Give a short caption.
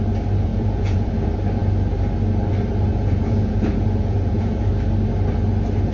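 Hoover HLXC8TRGR 8 kg condenser tumble dryer running with a steady low motor hum as the drum turns the load. Now and then there is a faint tick.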